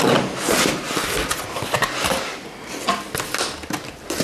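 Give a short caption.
A cardboard shipping box being cut open with a knife and its flaps pulled back: irregular crackling, scraping and rustling of cardboard and packing tape.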